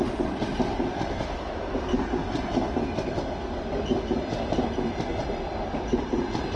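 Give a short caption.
Express passenger train hauled by an EP1M electric locomotive passing close by at speed. The coaches' wheels clatter over the rail joints in a steady run of clicks.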